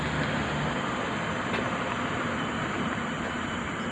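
Steady outdoor background noise: an even hiss with no distinct events, with a faint low hum that fades out about a second in.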